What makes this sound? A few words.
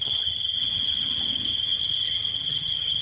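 insect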